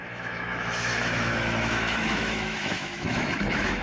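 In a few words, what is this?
motorcycle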